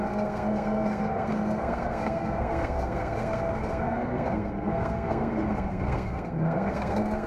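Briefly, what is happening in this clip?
Rally car engine at high revs, heard from inside the cabin. The note climbs and drops repeatedly with gear changes and lifts.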